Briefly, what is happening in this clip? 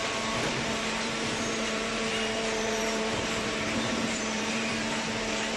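Horizontal hydraulic waste-paper baler and its feed conveyor running: a steady machine hum with several held tones over an even hiss.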